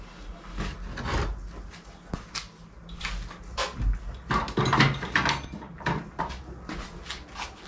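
Wooden tool holders knocking and scraping against the French cleat rails as they are handled and hung on the wall. Irregular clunks and rubs, with a busier cluster of knocks about four and a half to five and a half seconds in.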